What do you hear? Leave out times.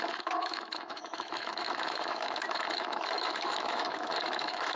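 Bicycle riding over cobblestones, heard through an action camera in a waterproof housing clamped to the handlebars: a dense, continuous rattling clatter.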